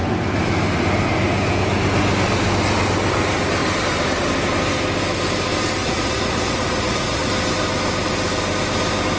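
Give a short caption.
High Speed Train rolling slowly past along a platform: the coaches' wheels rumble and clatter first.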